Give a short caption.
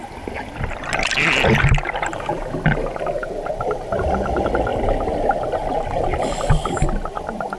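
Scuba diver breathing through a regulator underwater, heard through the camera housing.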